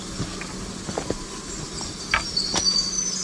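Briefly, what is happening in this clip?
Footsteps crunching over loose stones and dry leaf litter in a dry creek bed, in an uneven walking rhythm.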